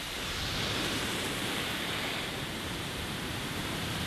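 Big Boi Blower Pro dual-motor car dryer running at full speed: a steady rush of blown air driving water off the car's window.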